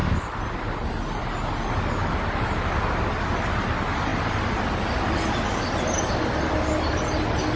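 Steady road traffic noise, with a brief bump right at the start and a faint steady engine hum in the second half.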